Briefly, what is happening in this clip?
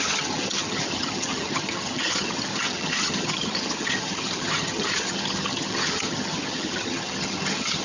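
Miniature schnauzer biting and chewing a piece of apple.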